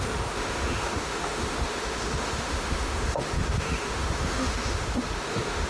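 Honeybees buzzing around an open hive, with a single sharp knock about halfway through as the hive tool works the frames.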